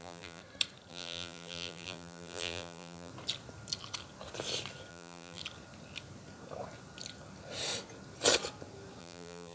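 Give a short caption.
Close mouth sounds of a person eating fish-head curry and rice by hand: chewing, wet lip smacks and clicks as meat is sucked off the bones, at an irregular pace.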